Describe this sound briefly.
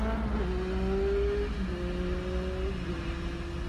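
A car engine revving up.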